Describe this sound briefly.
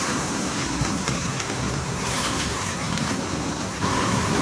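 Wind buffeting the microphone over choppy harbour water, with waves lapping. It is a rough, steady rush with no clear engine note, and its level shifts abruptly a couple of times.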